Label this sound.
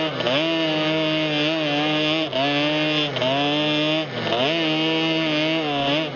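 dirt bike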